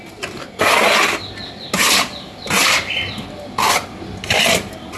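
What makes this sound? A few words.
broom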